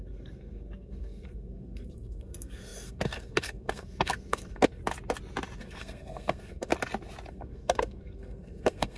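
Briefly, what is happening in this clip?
A metal spoon scraping and clicking against a clear plastic food container, gathering the last of the rice.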